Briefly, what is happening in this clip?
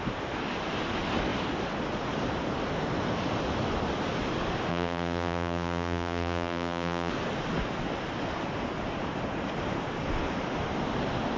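Whitewater rapids rushing steadily around a kayak.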